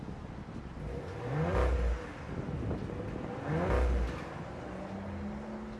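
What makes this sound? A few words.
car exhaust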